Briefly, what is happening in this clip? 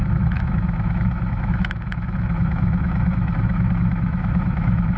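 Race motorcycle engine running steadily while the bike sits stationary, heard close up from the bike itself.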